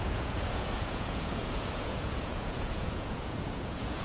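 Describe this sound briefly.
Rough Mediterranean sea surf breaking and washing over a rocky shore in a heavy swell: a steady wash of white water with rumbling surges as waves hit.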